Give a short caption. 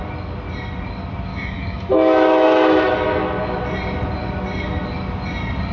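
Locomotive horn sounding the grade-crossing signal: two long blasts, a short one and a final long one, over the low rumble of the approaching train.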